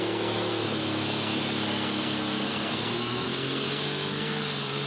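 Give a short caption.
Light super stock pulling tractor's turbocharged diesel engine at full throttle under load, dragging the sled.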